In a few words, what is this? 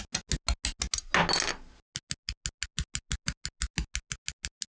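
model kit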